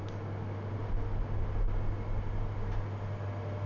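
Steady low electrical hum with a low rumble of background noise, stronger in the first three seconds; the tablet makes no sound of its own as it powers on.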